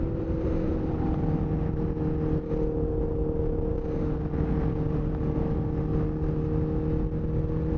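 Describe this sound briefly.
Honda Hornet 600's inline-four engine running steadily at highway cruising speed, with wind rushing over the microphone.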